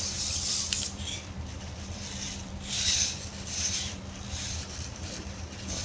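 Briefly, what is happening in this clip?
Hobby servo motors in an Arduino robot arm and hand whirring in short, irregular bursts as the fingers and joints follow a sensor glove, with a steady low hum underneath.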